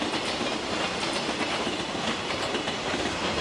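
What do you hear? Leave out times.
Container flat wagons of a freight train rolling steadily past, their wheels clattering and clicking over the rail joints in a continuous run.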